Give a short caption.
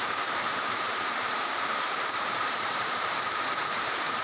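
Heavy rain pouring down and pattering on paving, leaves and puddled ground: a dense, steady hiss with a thin, steady high tone in it.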